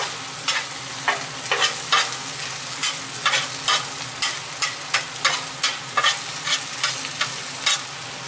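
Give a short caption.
Metal spatula scraping and chopping shaved beef, onions and green peppers on a flat-top griddle over a steady sizzle.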